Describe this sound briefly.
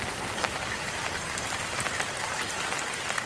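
Steady rain falling on trees, ground and water, with the water of a small stone-channelled stream trickling over its low cascades beneath, and now and then a single drop ticking close by.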